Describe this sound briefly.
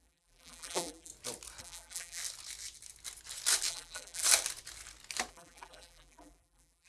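A foil trading-card pack wrapper torn open and crinkled.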